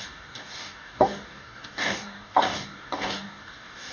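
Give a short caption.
A hand tool scraping and knocking against cast concrete, about a dozen short, irregularly spaced strokes: excess concrete being cleaned off the base of newly cast shelves.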